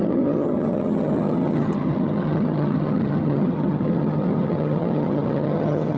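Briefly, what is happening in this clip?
Lamborghini Gallardo's twin-turbo V10, heard from inside the cabin.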